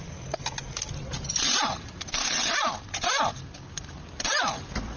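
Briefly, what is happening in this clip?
Pneumatic impact wrench running in about four short bursts, each spinning up in pitch, as it loosens the lug nuts on a car wheel.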